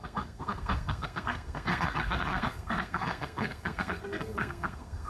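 Three Pekin ducks quacking in quick, overlapping runs of short calls as they crowd round to be fed, loudest about two seconds in.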